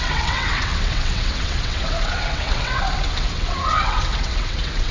Daan Park Station, Da’an Dist., Taipei City - Fountain
Fountain
Binaural recordings
Sony PCM D100+ Soundman OKM II